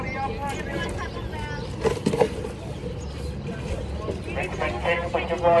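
Indistinct voices in the background, over a steady low rumble.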